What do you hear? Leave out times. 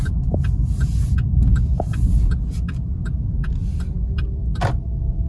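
Low rumble of a car driving slowly, heard inside its cabin.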